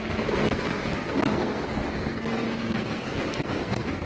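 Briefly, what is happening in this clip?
Wind rushing over the microphone of a camera mounted on a moving motorcycle, a steady loud rush at road speed. A faint steady engine note shows through at times.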